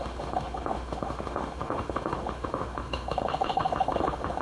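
An RC buggy shock (Losi 22-4) being pumped in and out by hand to push its old shock oil into a bottle: a quick, irregular run of small wet clicks and squelches. The owner thinks the murky oil is full of air.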